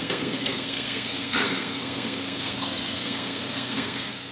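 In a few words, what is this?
wok frying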